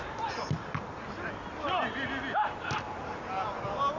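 A football kicked hard with a sharp thud about two-thirds of a second in, followed by a smaller knock, and another sharp knock near three seconds; players shout around them.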